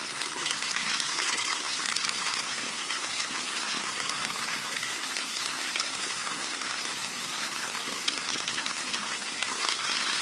막걸리 만들기 과정_(시작 120시 후에) Rice wine fermentation (5th day)